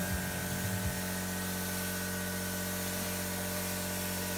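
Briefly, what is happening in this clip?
Paint spray gun hissing steadily as paint is sprayed onto a wall, over a steady mechanical hum. The hiss drops out briefly a few times.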